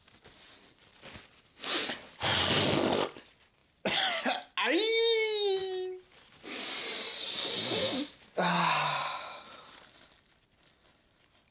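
A person coughing and blowing their nose noisily into a paper napkin: several harsh bursts, one long honk that falls in pitch about four and a half seconds in, then more blowing that fades away.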